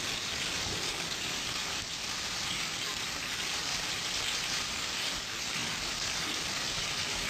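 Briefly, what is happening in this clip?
Steady sizzling hiss of guanciale frying in its own fat, under the soft stirring of a whisk beating egg yolks and pecorino in a glass bowl.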